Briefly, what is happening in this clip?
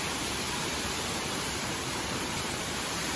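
Steady rushing of the Niagara River's class 6 whitewater rapids: an even, continuous roar of churning water that holds its level throughout.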